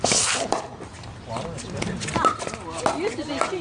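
A pickleball rally: four sharp pops of paddles striking the hollow plastic ball, the last three coming quickly in a fast exchange at the net. A short scuffing hiss comes just before the first pop.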